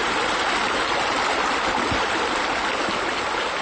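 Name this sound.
water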